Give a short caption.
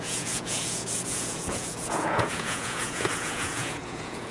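Gloved hand rubbing over a wet, sanded plastic headlight lens.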